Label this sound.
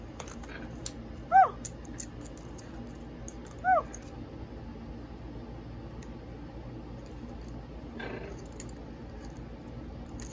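parrot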